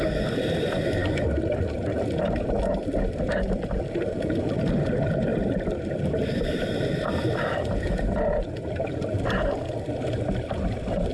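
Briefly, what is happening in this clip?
Underwater sound through a camera housing.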